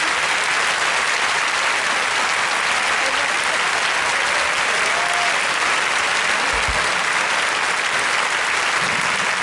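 Large live audience applauding steadily in response to an act being introduced.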